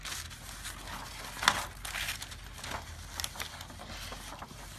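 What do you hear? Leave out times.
Sheets of paper rustling and crinkling as tracing paper is slid under a drawing and the drawing is lifted and smoothed back down over it. The crackles come irregularly.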